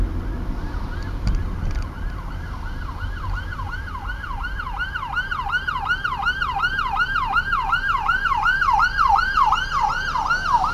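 Police car siren in yelp mode: fast rising-and-falling wails, about three or four a second, growing louder and then stopping about a second before the end. It is heard from inside a car over a steady low rumble.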